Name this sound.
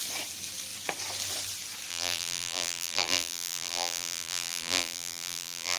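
spatula stirring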